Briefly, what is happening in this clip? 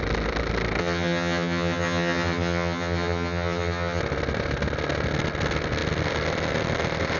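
Motorcycle engine running under way as the bike rides along the road, with wind and road noise.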